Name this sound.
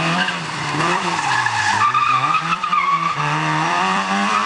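car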